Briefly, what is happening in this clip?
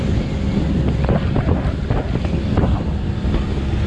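Small motorboat's engine running steadily at speed, with water rushing past the hull and wind buffeting the microphone.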